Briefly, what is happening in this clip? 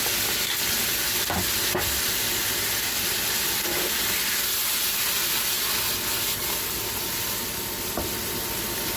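Cubes of ground beef sizzling steadily in butter and their own fat in a nonstick skillet.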